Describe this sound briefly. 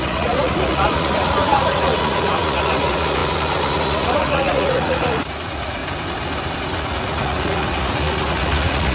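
A vehicle engine running steadily.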